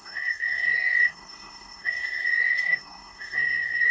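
A person whistling three steady notes, each about a second long and each sliding up a little at the start, into a CB radio microphone to drive the transmitter and a Lafayette HA-250A tube amplifier for a power reading.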